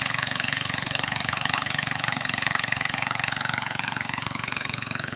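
Small motorboat engine running steadily at an even pitch; the sound cuts off abruptly near the end.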